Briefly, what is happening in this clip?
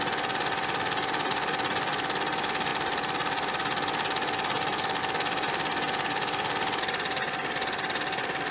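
A steady machine-like whirr with a constant hum running through it, unchanging in level and pitch throughout.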